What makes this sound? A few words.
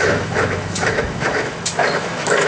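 forklift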